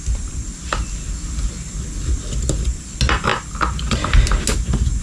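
Scattered light clicks and taps of a T-handle screwdriver working screws on a Stihl MS 200T chainsaw's housing as the saw and tool are handled on a workbench, with a cluster of clicks in the middle, over a low background rumble.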